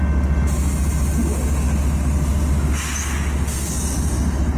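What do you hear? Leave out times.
CN freight train rolling through a level crossing: a steady loud rumble of the cars passing.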